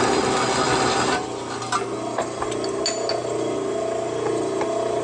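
Circular cold saw cutting through 3/8 by 1-1/2 inch flat bar. The loud grinding of the cut stops about one and a half seconds in, leaving the saw motor humming steadily, with a few light metallic clicks and clinks as the cut piece is handled.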